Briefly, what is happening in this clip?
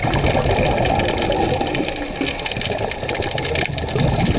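Water sloshing and churning, muffled.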